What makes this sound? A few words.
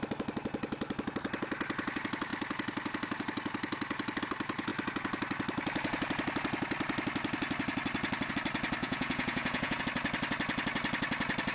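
snowblower engine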